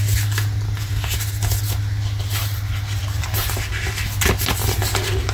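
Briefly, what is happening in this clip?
Paper pages of a handmade junk journal rustling and rubbing as hands turn them.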